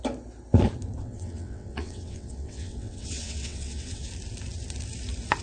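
Canned salmon and onions sizzling in a metal pan while a wooden spoon stirs through them, with a sharp knock about half a second in and a few lighter clicks. The sizzle grows louder and hissier a little past halfway.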